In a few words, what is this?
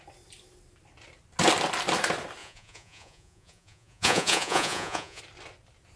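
plastic bag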